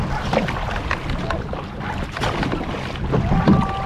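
Double-bladed kayak paddle strokes splashing through choppy sea water, over a steady wash of wind and water. About three and a half seconds in, a steady two-note tone starts and holds.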